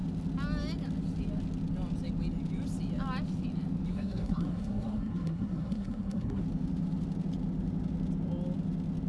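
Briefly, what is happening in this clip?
Steady low drone of engine and road noise inside a moving vehicle's cabin at highway speed, with brief snatches of quiet talk now and then.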